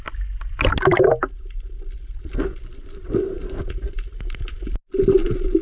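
Muffled water sounds picked up through an action camera's waterproof housing at and below the surface: sloshing and bubbling with small crackles, a louder splash about a second in. The sound cuts out for an instant about five seconds in and returns louder.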